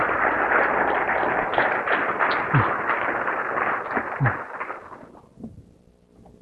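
Audience applauding, with a voice or two calling out, dying away about five seconds in.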